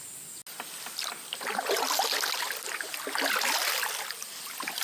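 Kayak paddle strokes dipping and splashing in calm creek water, the swells coming about every second and a half. The sound begins about half a second in.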